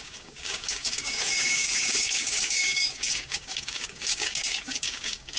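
Jelly beans poured from a bag into a jelly bean dispenser, rattling and clicking against it, with a bright rush of pouring for about two seconds starting about half a second in.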